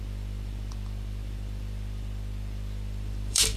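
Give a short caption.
A few faint computer mouse clicks over a steady low electrical hum.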